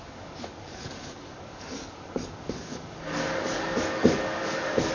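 Felt-tip marker writing on flip-chart paper in short separate strokes as letters are drawn. A faint steady hum with a few held tones comes in about three seconds in.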